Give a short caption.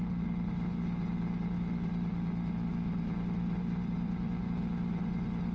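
Pro 4 dirt-track race car's engine heard from inside the cockpit, rising and falling in pitch as the throttle is lifted into the turns and opened again down the straights, with long steady stretches between.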